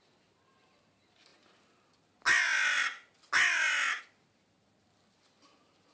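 Hooded crow giving two loud caws about a second apart, each a little under a second long and sagging slightly in pitch.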